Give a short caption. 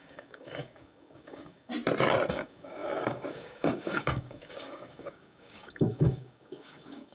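A metal skimmer scraping and clinking against a metal pot and serving platter as rice pulao is dished out, with several sharp clinks.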